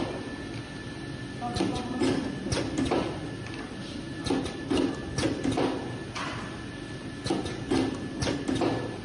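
Automatic bottle capping and conveyor line running: the pneumatic capping head and cylinders clack in short bursts about every second, over a steady faint whine from the machinery.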